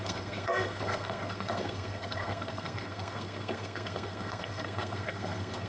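White plastic spoon stirring bottle gourd halwa as it bubbles in milk in a nonstick pan, with soft scraping and small clicks, and one sharp clack against the pan about half a second in.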